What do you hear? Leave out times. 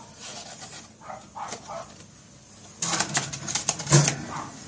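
A budgerigar scrabbling and flapping inside a cardboard carry box, the cardboard rustling and scraping in irregular bursts.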